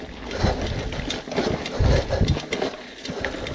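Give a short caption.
BMC Twostroke AL 2 hardtail mountain bike ridden over rough dirt singletrack: tyres rolling on the trail with frequent sharp rattles and knocks from the bike as it goes over bumps, and occasional heavier thumps.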